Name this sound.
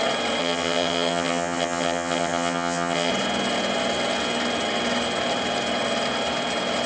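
lathe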